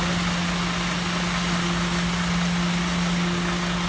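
Steady machine hum at a concrete pour, from the concrete mixer truck and equipment running beside the fresh concrete between tram rails; one low, even tone with a rumble beneath, a little louder near the end.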